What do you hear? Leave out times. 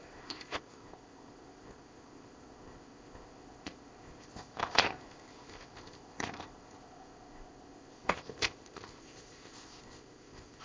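Handling noise: scattered clicks, taps and one brief rustle as the stitched cloth and camera are moved about, over a steady low hum. No sewing machine is running.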